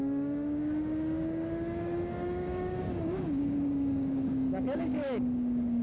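Kawasaki Z800's inline-four engine under way, its pitch climbing steadily for about three seconds, then dipping a little and easing down as the revs fall.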